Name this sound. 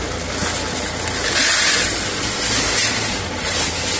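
room tone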